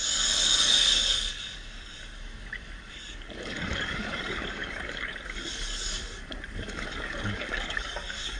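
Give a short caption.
Scuba diver breathing through a regulator underwater, in a slow even rhythm.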